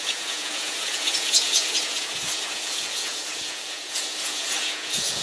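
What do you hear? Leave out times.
Dog grooming dryer blowing air through its hose onto a curly coat: a steady rush of air over a low motor hum, with irregular gusty flutters as the airflow moves across the fur.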